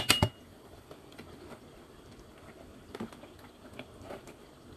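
Clear plastic clamshell container shaken and tapped over a pot to empty out curry leaves: rapid crackling plastic clicks that stop about half a second in. After that come a few faint soft taps and rustles as the leaves are spread over the prawns by hand.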